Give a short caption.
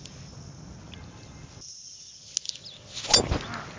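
A 3-wood striking a golf ball cleanly off the fairway.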